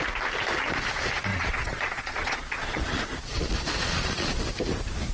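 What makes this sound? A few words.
applause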